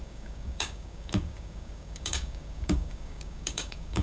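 Ratchet of a metal surgical needle holder (needle driver) clicking as its sawtooth teeth between the rings are locked and released: about nine sharp, irregularly spaced clicks, some coming in quick pairs.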